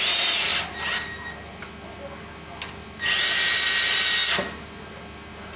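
Drill on its lowest torque setting spinning a socket on an extension to run cylinder head bolts down before torquing. It runs in two short bursts, the second about twice as long as the first, with light clicks of the socket being moved between bolts.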